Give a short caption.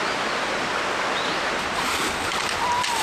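Steady rushing of strong wind.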